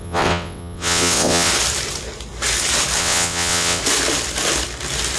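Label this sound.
tissue paper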